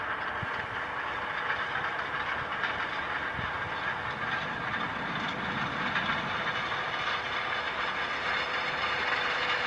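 Case Puma 210 tractor pulling a Kuhn seed drill across a field, its six-cylinder diesel engine and the drill running in a steady mechanical noise with a faint constant hum.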